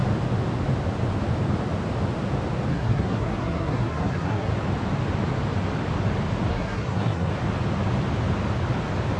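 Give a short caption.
Slow-flowing river water, a steady even flow with no distinct splashes.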